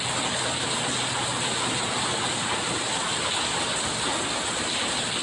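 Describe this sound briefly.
Steady rain falling, an even, continuous hiss.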